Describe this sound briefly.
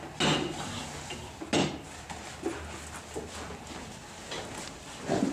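Clothes hangers clinking and clacking against the wardrobe rail as garments are pulled off them.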